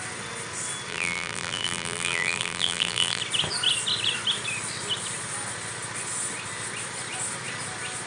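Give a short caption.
Caged azulejo, a blue songbird, singing in three spells of quick twittering chirps that rise and fall.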